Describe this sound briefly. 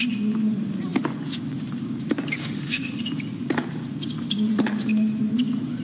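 Tennis rally on a hard court: a serve.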